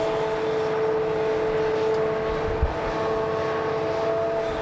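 Hitachi Zaxis 350H excavator's diesel engine running steadily with a high steady whine while the bucket digs into a pile of soil; a single low thump a little under three seconds in.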